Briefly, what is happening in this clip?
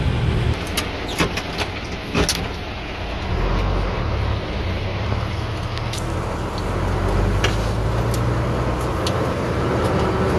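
Isuzu truck engine running at low revs while driving slowly over a bumpy dirt track, heard from inside the cab. A few sharp knocks and rattles come from the cab over the bumps.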